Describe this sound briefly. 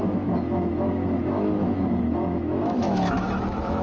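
Audi S4's 4.2-litre V8 with a rear-mounted turbo, heard from inside the cabin. It runs low and steady while staged.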